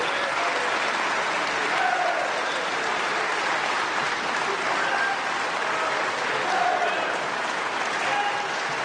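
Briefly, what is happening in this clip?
Sustained applause from a large crowd of people clapping, steady throughout.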